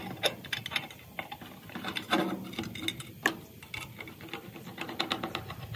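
Hand screwdriver driving a Phillips-head screw through a float valve's metal clamp: a run of light, irregular metallic clicks and ticks, with a few sharper clicks.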